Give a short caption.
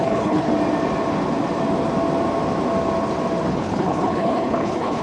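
Electric commuter train running on its rails, heard from inside the front of the car: steady rolling noise under several steady whining tones from the traction motors.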